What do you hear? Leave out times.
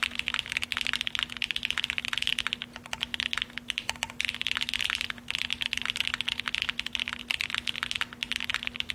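Typing on a Lin Whale custom mechanical keyboard with broken-in, lubed and filmed Gateron Ink switches, a POM half plate and GMK keycaps.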